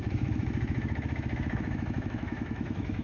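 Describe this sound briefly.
Motorcycle engine running steadily at low riding speed, heard from the rider's seat with road noise.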